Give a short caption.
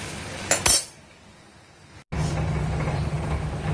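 Arbi (taro) leaf sabzi sizzling as it fries in a steel kadhai, stirred with a steel spoon.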